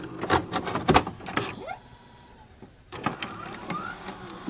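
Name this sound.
clicks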